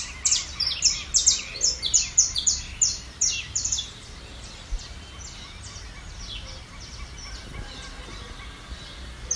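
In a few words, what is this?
bird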